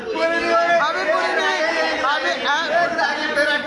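Men's voices talking over one another, with one pitched voice standing out in the middle of the stretch.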